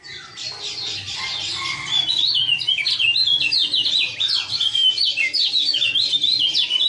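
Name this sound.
songbird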